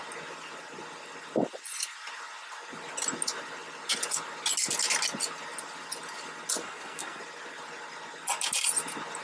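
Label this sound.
metal jingling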